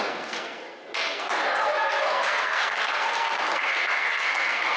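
A wrestler's body hits the ring canvas with a loud thud that rings briefly in the hall, then about a second in the crowd breaks into shouting, cheering and clapping that carries on.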